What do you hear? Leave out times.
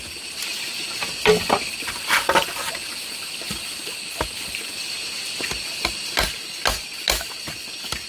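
Repeated sharp blows of a hand tool on bamboo, coming in irregular runs.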